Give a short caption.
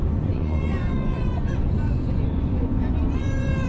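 Steady cabin noise of an Airbus A320-251N in flight, engine and airflow together, heard from a window seat over the wing.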